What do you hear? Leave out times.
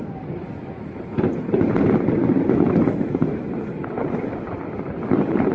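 Fireworks bursting in the distance.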